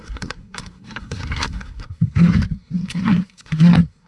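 A hand scraping and scooping the stringy pulp and seeds out of a hollowed pumpkin: a few light clicks at first, then a series of wet scrapes, the heaviest three in the second half.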